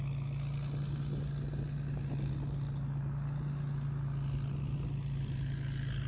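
Rice combine harvester's engine running at a steady speed, a constant low hum with a thin high whine above it.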